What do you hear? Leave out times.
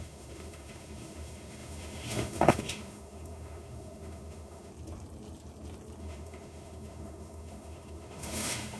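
Kuymak of cornmeal, butter and cheese sizzling faintly in a copper pan over a low flame, nearly done. A spoon scrapes and knocks against the pan a few times as the stringy cheese is lifted and stirred.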